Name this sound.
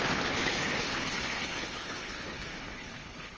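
applause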